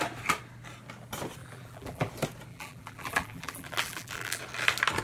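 Clear plastic toy packaging being handled and pried open, giving a scatter of faint clicks and taps.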